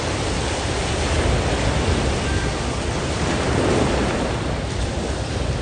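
Steady wind buffeting the microphone in a low, uneven rumble over a hiss of wind and surf from the sea.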